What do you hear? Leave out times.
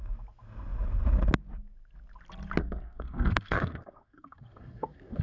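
Water gurgling and sloshing as heard by a submerged GoPro in its waterproof housing, muffled with a heavy low rumble. Several sharp knocks against the housing.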